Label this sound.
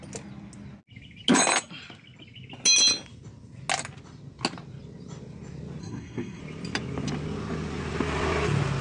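hand tools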